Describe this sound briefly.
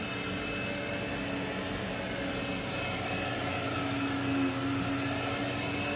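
Vacuum cleaner running steadily on carpet: a continuous motor whine with a low tone that wavers slightly in pitch.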